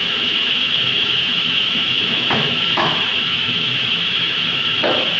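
Table saw cutting AAC (aerated concrete) blocks: a steady high whine and hiss from the spinning blade, with two pairs of sharp knocks as blocks are set down and pushed on the steel table, about two seconds in and again about four and a half seconds in.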